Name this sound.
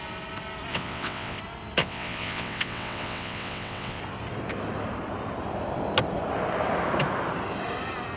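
drone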